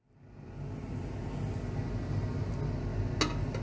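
Steady low machine hum fading in from silence over the first second, with one short click about three and a half seconds in.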